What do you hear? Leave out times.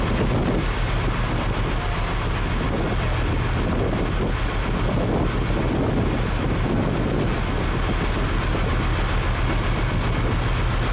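Steady drone of a boat's engines heard on board, with a constant thin high whine above it and wind noise on the microphone.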